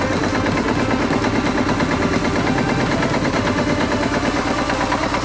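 Yanmar 2GM20 two-cylinder marine diesel idling with a steady, rapid diesel clatter. It is on its test run after its raw-water pump impeller was replaced.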